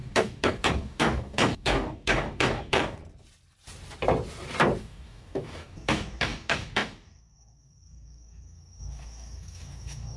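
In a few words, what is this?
wood chopping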